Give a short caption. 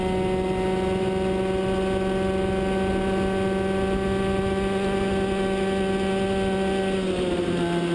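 Racing kart engine heard from on board, running at high revs under full throttle.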